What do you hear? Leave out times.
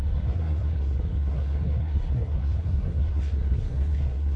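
Passenger train in motion: a loud, steady low rumble.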